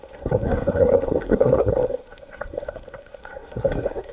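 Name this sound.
water bubbles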